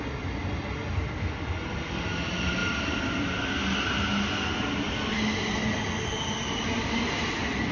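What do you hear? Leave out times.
Thameslink Class 700 electric multiple unit pulling out of the platform, its traction motors whining in shifting tones as it gathers speed over a rumble of wheels.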